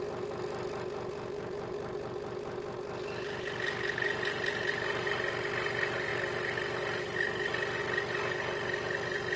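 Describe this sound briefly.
Hegner Multicut 2S scroll saw running steadily, its blade stroking rapidly up and down as it cuts through a small piece of wood.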